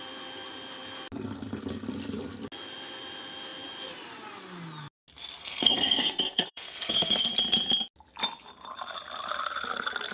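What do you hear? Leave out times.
Kitchen sounds from a juice recipe.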